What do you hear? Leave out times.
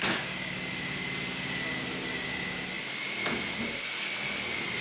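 Steady motor-driven machine running with a constant high whine.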